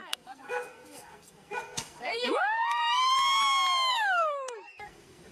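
Young children's voices calling out in short rising and falling cries, with a few sharp taps. About halfway through comes one long, loud, high-pitched squeal that rises, holds for about two seconds and falls away.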